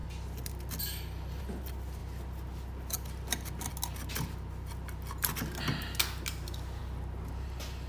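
Several sharp metal clicks and clinks as a 2003 Subaru Outback's rear brake caliper and pads are handled and worked off the disc, most of them bunched in the middle, over a steady low hum.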